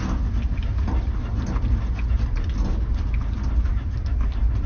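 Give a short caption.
A litter of puppies nursing from their mother: scattered suckling, smacking and scuffling noises over a steady low rumble.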